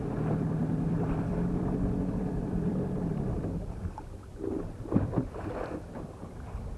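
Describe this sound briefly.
Outboard motor on a small aluminium boat running at low throttle after being throttled back.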